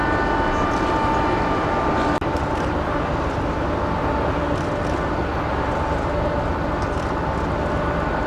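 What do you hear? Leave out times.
Steady engine hum of a small motorboat under way, several steady tones over a wash of engine and water noise.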